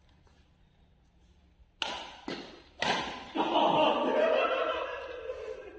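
Three sharp racket-on-shuttlecock hits about half a second apart in a badminton rally, followed by a player's drawn-out shout lasting about two seconds.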